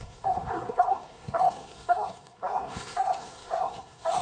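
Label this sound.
dog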